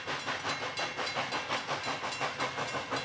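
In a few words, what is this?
train horn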